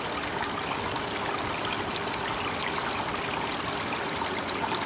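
Small backyard pond waterfall: water splashing and trickling steadily into a lily pond, with a dense patter of small droplets.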